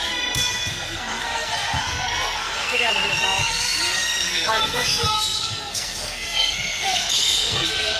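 Indoor volleyball rally on a hardwood gym court. There are a few sharp hits of the ball, and many short squeaks of sneakers on the floor. Voices of players and spectators ring out in the echoing hall.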